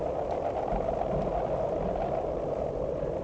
Whipping wind harps Kaunas, Lithuania
Recorded during the 'Environmental Sound Installation' workshop in Kaunas